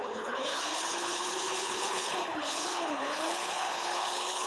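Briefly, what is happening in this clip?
Toyota GR Supra drift car sliding through a drift with its engine held at high revs and its rear tyres spinning in smoke.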